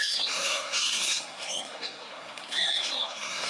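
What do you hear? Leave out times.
Parrots at a seed feeder, galahs among them, calling in short sharp squawks and chirps at irregular intervals.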